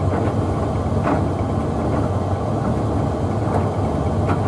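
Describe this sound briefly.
Hoover Visiontech Infinity VTV581NC tumble dryer running its Rapid 40 drying program: a steady motor and fan hum as the drum turns the laundry, with occasional light clicks.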